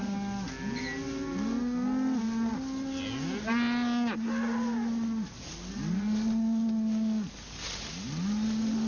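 Several cattle mooing, long calls overlapping and following one another with hardly a gap. About three and a half seconds in, one call sweeps sharply upward in pitch and is the loudest.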